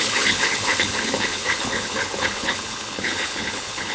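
Hot sugar caramel hissing and bubbling violently in a saucepan just after cold cream and butter have been poured in, with many small irregular pops over a steady hiss of steam while it is stirred. The hiss slowly dies down as the mixture settles.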